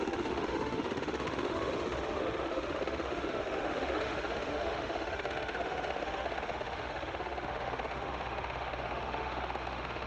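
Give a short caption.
Royal Navy AgustaWestland Merlin helicopter landing, its rotors and turbine engines loud and steady.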